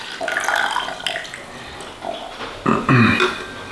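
Coffee poured from an insulated flask into a cup, a soft uneven trickle and gurgle over the first couple of seconds. About three seconds in comes a short throaty vocal sound.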